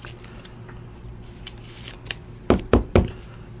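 Trading cards and plastic top loaders being handled on a table: faint rustling and sliding, then three sharp taps about a quarter second apart near the end.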